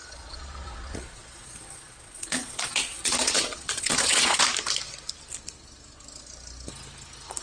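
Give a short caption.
A car tyre rolling slowly over small objects such as a flocked plastic toy dog and a packet of sandwich cookies, crushing them.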